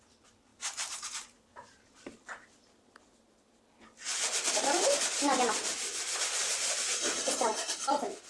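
Metal scouring pad scrubbing a soapy, greasy stove top, a short scrub about half a second in, then brisk, continuous back-and-forth strokes from about three and a half seconds in, working at grease stuck to the surface.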